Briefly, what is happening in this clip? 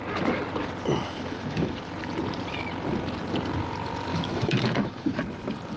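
Water lapping and splashing against the hull of a small fishing boat on choppy open water.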